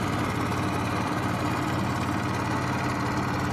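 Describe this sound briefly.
Small long-tail boat engine running steadily under way: a steady low drone with a fast firing beat.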